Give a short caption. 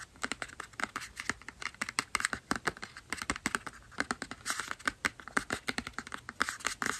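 Fingernails tapping and scratching rapidly on a small printed cardboard shaving box, a dense run of quick, uneven clicks.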